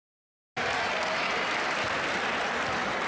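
Silence for under a second, then a crowd in a gym applauding, starting abruptly and going on steadily.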